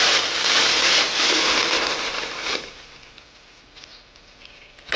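A plastic bag of dried tea leaves crinkling and rustling as it is handled, for about three seconds. Near the end comes a single sharp knock of a ceramic lid set onto a tea jar.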